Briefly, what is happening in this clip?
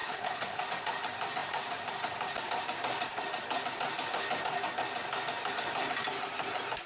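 Power hacksaw running, its blade going back and forth through a rusty round bar held in the vice. It comes as three runs broken by two sudden cuts: the first has a fast, even rattle of strokes, the later two a steadier mechanical running sound.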